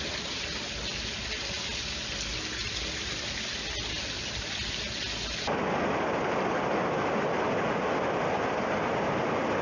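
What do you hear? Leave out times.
Water overflowing from a wall urinal, running and spattering onto a tiled floor as a steady hiss.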